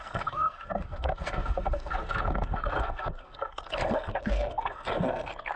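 River water splashing and sloshing at the microphone of a camera held at the surface by a swimmer, with many irregular splashes over a low rumble.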